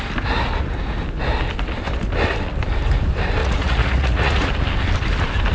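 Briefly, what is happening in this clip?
Wind buffeting the microphone with a heavy low rumble, over the rattle and frequent knocks of a mountain bike descending rough trail at speed.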